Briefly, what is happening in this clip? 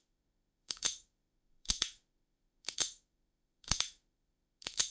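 Plastic Jedo Plus mechanical-pencil lead case being pressed.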